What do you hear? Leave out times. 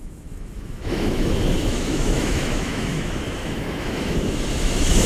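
Airflow buffeting the microphone of a camera on a tandem paraglider in flight, a rushing noise that surges and eases in gusts.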